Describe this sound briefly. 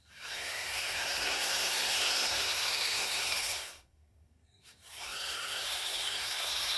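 Electric motors and gear train of a Lego Technic John Deere 8R model whining as it drives, with a pitch that drifts up and down.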